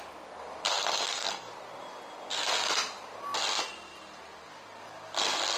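Stick (arc) welding on a steel plate: the arc crackles and sizzles in four short bursts of under a second each, as the electrode is struck and broken off again.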